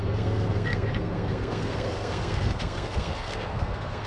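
Portable fire pump's engine running hard as a steady low hum, with water rushing through the hoses into the tank; the hum grows less even in the second half.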